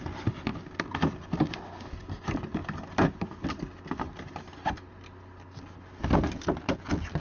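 Cardboard packaging being handled and opened by hand: a string of light clicks, taps and rustles, with one louder knock about six seconds in.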